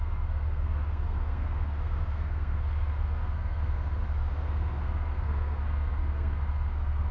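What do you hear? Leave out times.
Bus in motion: a steady low engine drone under a constant wash of road noise.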